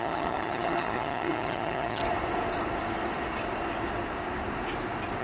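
New York City subway train running away along the track, a steady rumble of wheels on rails that slowly fades.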